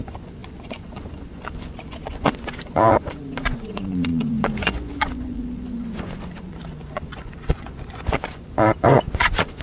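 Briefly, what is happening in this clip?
Hand tools being handled on a workbench: scattered clicks and knocks as cutters and a screwdriver are picked up and set down.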